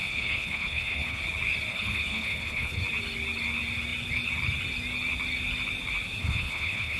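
A dense, steady chorus of frogs trilling, with a low rumble underneath and a few faint, slowly falling tones in the first half.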